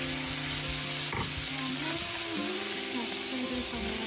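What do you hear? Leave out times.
Sliced cabbage frying and sizzling in hot chili oil in a pan while it is stir-fried with a wooden spoon.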